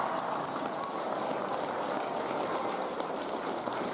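An audience applauding: a steady patter of many hands clapping, with some voices underneath.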